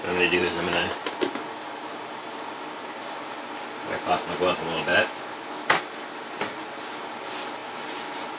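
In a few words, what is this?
plastic container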